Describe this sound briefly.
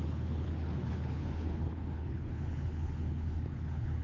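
Small motorboat running at speed: a steady low engine drone, with water rushing along the hull from the wake.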